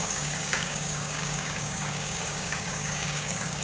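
Fish sizzling in hot oil in a frying pan, a steady hiss with small crackles, and a light click about 0.5 s in as metal tongs turn the fish. A steady low hum runs underneath.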